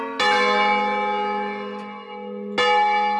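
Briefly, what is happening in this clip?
Swung bronze church bells of a five-bell ring tuned in A-flat, heard close up from inside the belfry.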